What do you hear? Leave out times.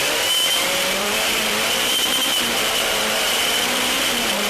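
Dirt-track race car engine heard from inside the car, repeatedly revving up and easing off through the corners and gear changes over a loud, steady rushing noise. A steady high whine runs underneath.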